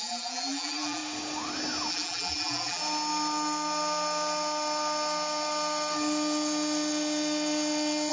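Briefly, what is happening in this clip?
CNC router spindle at 18,000 rpm driving a single-flute carbide end mill through aluminium plate: a steady high whine over the hiss of the cut.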